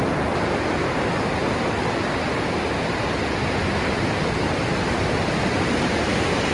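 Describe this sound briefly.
Ocean surf heard from right at the water's edge: small waves breaking and washing up the sand in a continuous rush that swells and eases gently.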